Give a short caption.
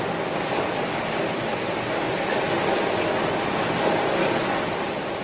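Heavy rain falling on a window: a steady hiss of rain, with scattered ticks of single drops.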